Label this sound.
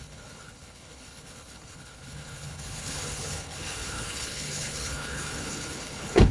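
car door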